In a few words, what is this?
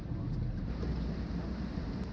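boat engine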